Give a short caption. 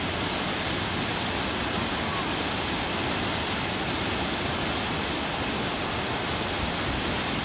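Steady rushing of river water, an even wash of noise that holds level without a break.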